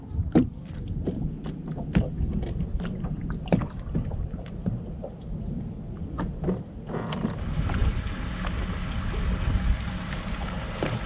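Small waves lapping against the hull of a drifting bass boat, with wind on the microphone and a scatter of light clicks. About seven and a half seconds in, the clicks thin out and a steady hiss takes over.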